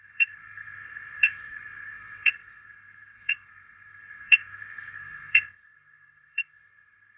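VHF radio-tracking receiver sounding a radio tag's pulses: short beeps about once a second over receiver hiss. The beeps swing between loud and faint as the directional antenna is swung, and they are loudest when it points toward the tagged animal.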